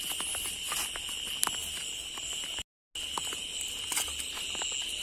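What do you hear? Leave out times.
Footsteps of people walking in flip-flops on a dry dirt and grass path, light irregular clicks and scuffs, over a steady high drone of night insects.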